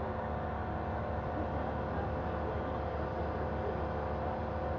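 A steady mechanical hum, like an engine running, with no change in level.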